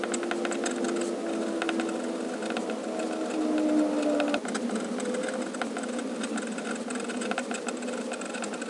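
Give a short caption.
Extra-fine fountain pen nib scratching and ticking across Rhodia dot-pad paper as handwriting is written, a run of small irregular strokes over a faint steady hum.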